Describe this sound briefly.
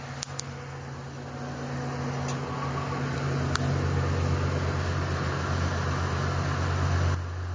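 Mobile crane's diesel engine running, heard inside the operator's cab.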